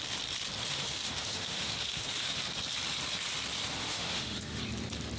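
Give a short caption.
Crackling rustle of dry leaf litter as a softshell turtle crawls over it, over a steady high hiss.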